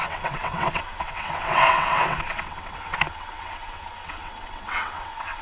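Trail motorcycle ridden along a forest track: a steady rush of engine and riding noise, with scattered knocks and rattles from the bike jolting over the ground.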